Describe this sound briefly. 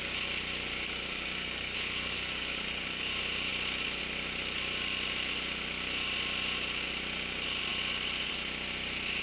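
Portable engine-driven high-pressure breathing-air compressor running steadily under load while it fills a paintball compressed-air tank.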